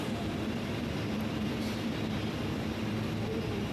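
Steady background noise: a low hum with an even hiss above it, unbroken throughout.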